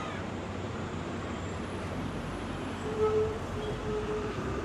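Road traffic passing: a steady hum of engines and tyres, with a brief held tone about three seconds in.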